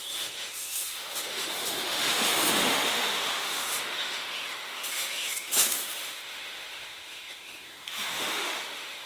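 Small waves breaking and washing up a shingle beach. The rush swells about two and a half seconds in and again near the end, with a sharp click about five and a half seconds in.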